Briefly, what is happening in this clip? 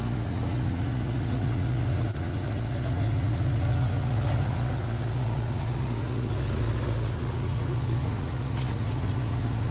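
Diesel engine of an HW60 wheeled excavator running steadily, its pitch shifting a little as the arm and bucket spread and level sand.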